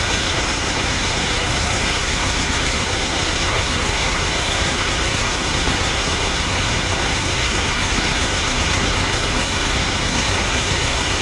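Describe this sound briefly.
A few scattered knocks and clicks.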